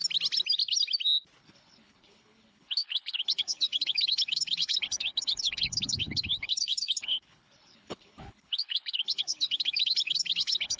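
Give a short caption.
A caged finch singing.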